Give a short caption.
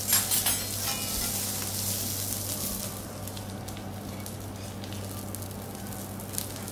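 Akita beef steak sizzling steadily on a hot teppanyaki steel griddle, with a few sharp clicks of the chef's knife and fork against the plate. A low steady hum runs underneath.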